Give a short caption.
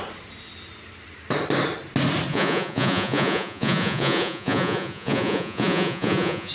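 Hand hammer striking a wooden frame as it is being assembled.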